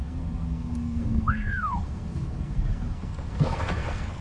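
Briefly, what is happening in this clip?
Water lapping and splashing against a kayak hull right at the waterline.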